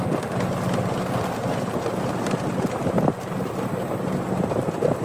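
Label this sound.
golf cart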